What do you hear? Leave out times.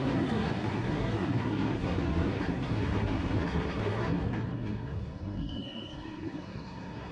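A train running past on the rails.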